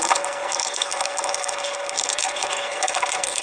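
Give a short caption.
Hand screwdriver backing screws out of the plastic motor housing of a Festool Domino XL: a scatter of small, irregular clicks and ticks as the screws turn and are handled.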